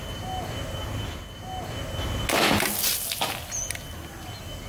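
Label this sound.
airsoft pistol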